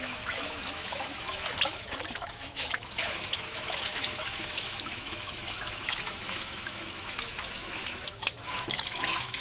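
Raw pig intestines being handled and washed by hand: wet squelching and slapping with water trickling and dripping, plus scattered short wet clicks.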